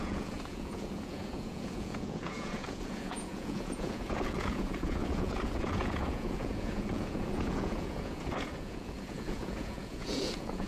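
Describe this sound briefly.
Electric mountain bike ridden over leaf-covered dirt singletrack: tyres rolling through leaves and earth.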